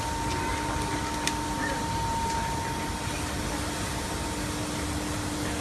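Steady outdoor city background noise: a low rumble and hiss with a faint constant hum running through it, and a single faint click about a second in.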